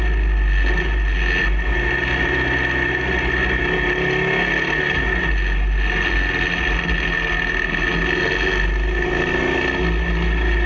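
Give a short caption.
Cruiser motorcycle's engine running at road speed, its pitch rising and falling several times as it is throttled through curves, under heavy wind rumble on the bike-mounted microphone. A constant high whine sits over it.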